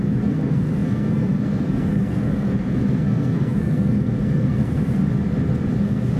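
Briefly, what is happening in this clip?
Steady drone inside the cabin of an Airbus A350-900 during pushback, with several steady whines over the low hum.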